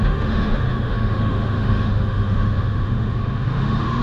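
Polaris Sportsman ATV engine running at a steady pace while riding a rough dirt trail, heard close up from the rider's seat.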